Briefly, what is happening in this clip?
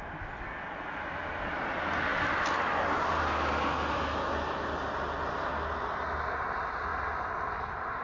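A motor vehicle passing by.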